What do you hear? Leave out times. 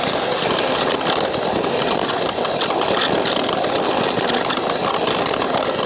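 Battery-powered Plarail toy train running along blue plastic track, heard from on board: a steady motor and gear whir with frequent irregular clicks and rattles from the wheels and track.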